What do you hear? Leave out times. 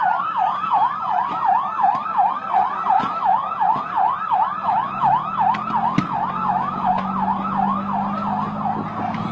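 Several emergency vehicle sirens sounding at once.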